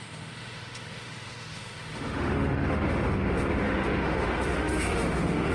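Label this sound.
rumble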